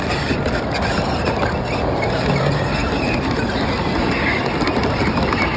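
Large-scale model train boxcars rolling past on a curve of track: a steady rolling noise of wheels on rail, with a few sharp clicks near the end.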